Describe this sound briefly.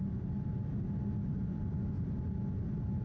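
Steady cabin rumble of a Boeing 787-9 in flight, heard from a window seat: Rolls-Royce Trent 1000 engine noise and airflow over the fuselage.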